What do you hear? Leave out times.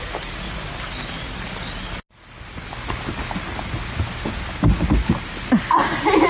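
Light rain falling steadily in woodland, a faint even patter.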